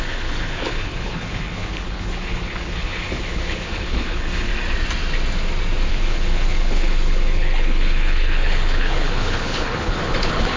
cologne, mediapark, cinedom, foyer
drehtür in foyer der kinoanlage, rolltreppenmechanik und lüftungen, stimmen in grosser halle, nachmittags
soundmap nrw:
projekt :resonanzen - social ambiences/ listen to the people - in & outdoor nearfield recordings